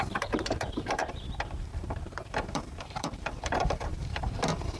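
Irregular clicks and knocks as a battery hold-down brace and its long bolts are handled and worked into place by hand.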